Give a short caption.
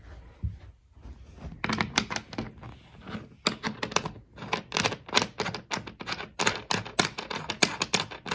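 DeWalt cordless driver running to screw the metal standoff mounts into the wall anchors.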